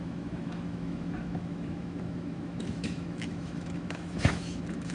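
Paper rustling and crisp ticks as a hand handles and turns the pages of a paperback graphic novel, with one sharp swish about four and a half seconds in, over a faint steady low hum.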